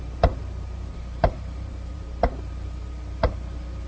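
Sharp ticks evenly spaced about once a second, clock-like, over a faint steady low hum.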